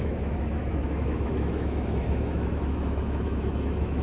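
Steady low rumble of an idling diesel truck engine, unchanging throughout.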